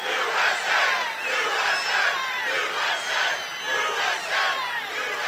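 Large rally crowd shouting and chanting together, many voices swelling in a steady rhythm.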